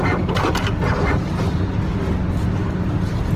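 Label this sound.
voice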